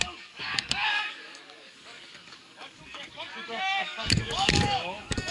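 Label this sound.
football match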